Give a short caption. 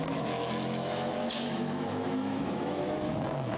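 Racing car engines rising and falling in pitch as cars brake and accelerate through the circuit, one after another, with a few short sharp clicks among them.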